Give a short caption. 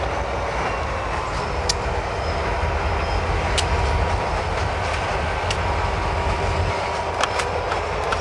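CSX diesel locomotives rolling slowly through a rail yard, their engines giving a steady low rumble under a thin, steady wheel squeal.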